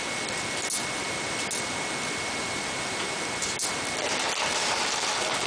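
Small sharp clicks of airsoft BBs being pressed one by one into a gas pistol's stick magazine while its strong follower spring is held down by hand: a few isolated clicks, then a quicker run of clicks and handling noise about four and a half seconds in.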